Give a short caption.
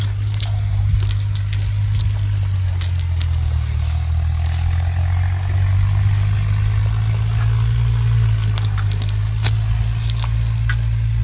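A steady low drone runs throughout, with scattered clicks, crackles and rustles as a nylon fishing net and the leaves and debris caught in it are picked over by hand.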